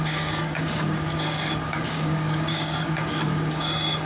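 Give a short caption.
Jones & Shipman 1400 surface grinder grinding an A36 steel block under flood coolant.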